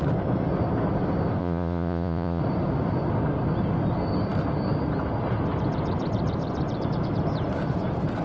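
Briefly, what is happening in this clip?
Heavy freight train on a mountain grade, hauled and pushed by ВЛ11М electric locomotives: a steady running noise of the wagons rolling on the rails, with a faint clickety-clack.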